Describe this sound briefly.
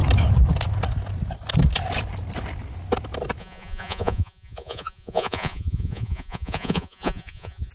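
Irregular metallic clinks, clicks and knocks of hand tools and bolts being worked on the underside of a UTV while a skid plate is fitted.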